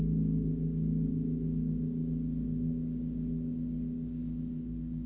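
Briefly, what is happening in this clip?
Large gong tuned to G#1 (51.91 Hz) ringing on after a stroke, its low hum wavering and pulsing as it slowly fades.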